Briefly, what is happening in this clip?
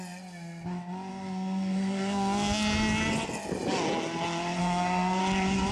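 Peugeot 205 GTI rally car's four-cylinder engine pulling hard under full acceleration as the car drives away.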